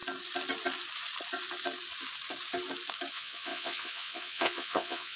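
Chopped onions and green chillies sizzling in hot mustard oil in a kadhai, with a wooden spatula stirring and scraping them in short, repeated strokes over a steady hiss.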